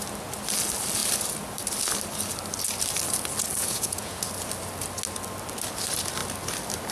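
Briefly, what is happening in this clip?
Campfire embers crackling as a stick pokes and stirs the coals.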